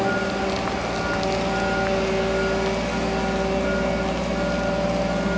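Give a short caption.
Boat travel lift's engine running steadily with a hum and held whine while it drives with a sailboat in its slings.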